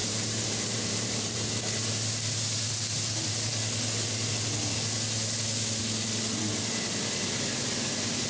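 Steady, loud hum of running kitchen machinery with a constant hiss over it, beside a wok of chicken deep-frying in oil.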